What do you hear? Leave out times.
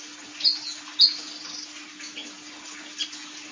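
Blue nuthatch calling.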